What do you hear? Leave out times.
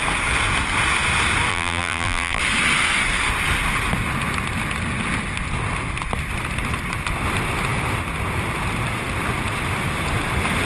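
Wind rushing over an action camera's microphone during a parachute descent under canopy.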